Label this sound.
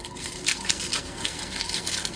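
garlic skin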